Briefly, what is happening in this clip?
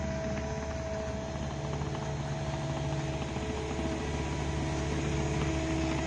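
Cat 279D3 compact track loader's diesel engine running steadily under load while it grades sand with a grading box, a low rumble with a steady whine over it, growing slightly louder as it comes closer.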